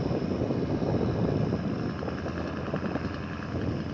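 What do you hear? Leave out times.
Wind buffeting the phone's microphone in uneven gusts, over a steady low machine hum.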